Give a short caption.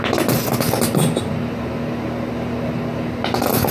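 Mustard squeezed from a plastic squeeze bottle onto a sandwich roll: crackly, sputtering clicks in two bursts.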